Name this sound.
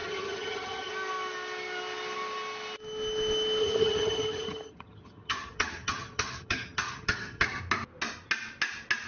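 router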